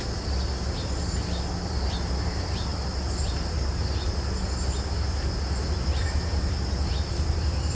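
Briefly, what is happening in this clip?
Insect chorus.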